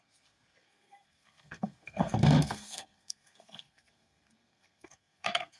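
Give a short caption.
Craft materials being handled on a work table.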